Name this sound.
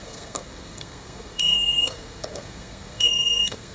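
multimeter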